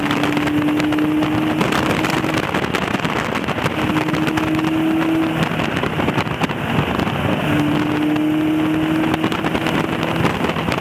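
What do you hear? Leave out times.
Caterham Seven's engine driving along.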